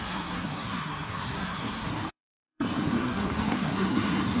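Steady low background rumble with no distinct events, cutting out to complete silence for about half a second partway through, then returning slightly louder.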